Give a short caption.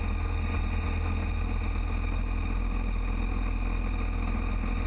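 Harley-Davidson Deluxe's V-twin engine running steadily while the motorcycle cruises at road speed, heard alongside wind and road noise.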